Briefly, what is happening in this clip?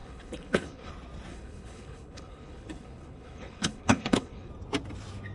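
A plastic pail being handled and its lid pried open: a few sharp plastic clicks and knocks.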